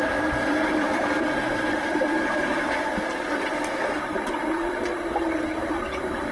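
Underwater pool ambience heard through a submerged microphone: a steady hum and wash of water, with a few faint clicks in the second half.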